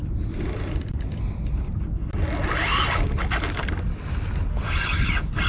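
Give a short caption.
Spinning fishing reel ratcheting in several bursts of rapid clicking as a hooked fish is reeled in, over a steady low rumble.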